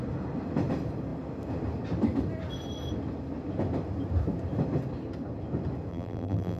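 JR West 103 series electric train running along the track, heard from inside the leading car: a steady rumble with irregular knocks of the wheels over the rails. A short high-pitched tone sounds about two and a half seconds in.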